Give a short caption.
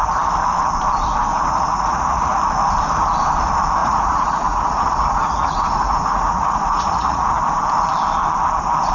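Continuous rainforest chorus of insects and frogs: a steady high insect buzz over a dense, unbroken mass of mid-pitched calls, with small chirps dotted through it.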